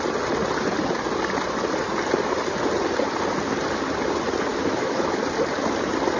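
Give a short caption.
Creek water falling over a series of rock cascades: a steady rush of water.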